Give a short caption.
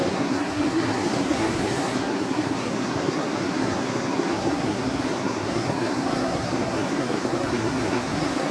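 Muddy floodwater rushing down a stony channel: a loud, steady rushing without breaks.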